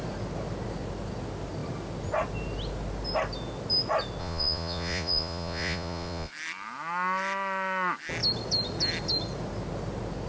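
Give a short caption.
Rural outdoor ambience of small birds chirping in quick runs, with a few sharper calls, over a steady hiss.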